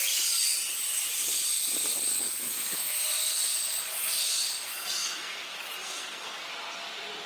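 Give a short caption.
A JR East 205 series 5000-subseries electric commuter train pulling into the station.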